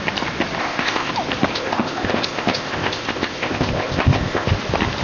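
Running footsteps: the shoes of several runners slapping on an asphalt road as they pass close by, in an uneven patter of quick steps, with voices in the background.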